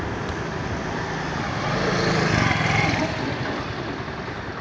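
Engine noise of a passing motor vehicle, swelling to a peak about two and a half seconds in and then fading.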